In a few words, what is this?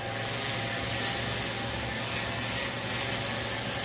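laser cleaner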